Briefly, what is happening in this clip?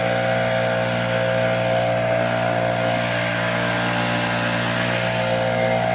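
Gas backpack leaf blower running steadily: an even engine drone with a rushing air hiss.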